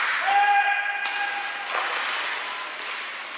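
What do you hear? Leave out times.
Ice hockey game play in a rink.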